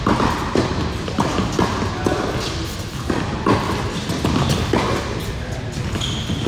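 Tennis rally on an indoor hard court: sharp racquet-on-ball strikes and ball bounces, one every second or so, with the players' footsteps between them.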